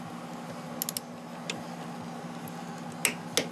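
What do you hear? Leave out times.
Hand tools clicking as a brake-line fitting is torqued down.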